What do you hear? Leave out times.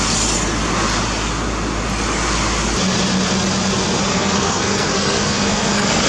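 Heavy diesel engine running steadily under a dense mechanical noise.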